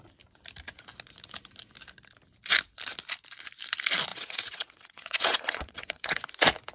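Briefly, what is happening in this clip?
A foil Pokémon booster pack wrapper being torn open by hand.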